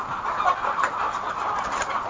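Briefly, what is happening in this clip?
A flock of chickens clucking and chattering in a steady, continuous chorus.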